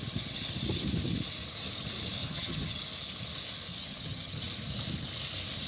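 Lambari and fish pieces frying in a little oil in an aluminium pan over a wood fire: a steady sizzle, with wind rumbling on the microphone.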